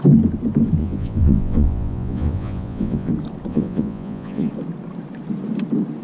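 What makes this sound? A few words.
kayak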